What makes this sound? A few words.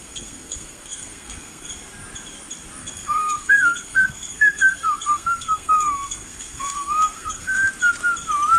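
whistling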